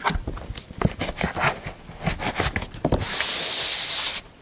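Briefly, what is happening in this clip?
Hands handling a long cardboard wand box: scattered taps, knocks and scrapes.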